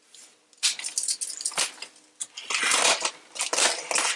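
Packing tape on a cardboard shipping box being slit open. It is a run of scratchy rasps and crackles that starts about a second in and is loudest just past the middle.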